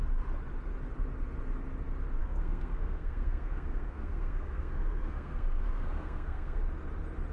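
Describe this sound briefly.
Steady road noise inside a moving car: low rumble of tyres and engine.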